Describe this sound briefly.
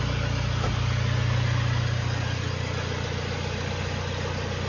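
Toyota Hilux Vigo's 2KD 2.5-litre four-cylinder turbodiesel idling through a straight-piped exhaust with no muffler, just after being started.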